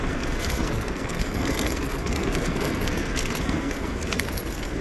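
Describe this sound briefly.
Scooter riding along city streets: a steady rushing noise of wheels on pavement and air going past, with scattered small clicks and rattles.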